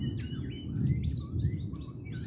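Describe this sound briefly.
Caged jalak rio-rio myna singing non-stop, a rapid jumble of short chirps, whistles and harsh notes.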